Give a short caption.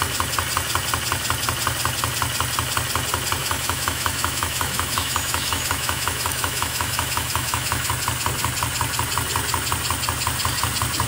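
Twin-cylinder steam engine running at a steady speed: a faint, rapid, even beat that keeps up without change.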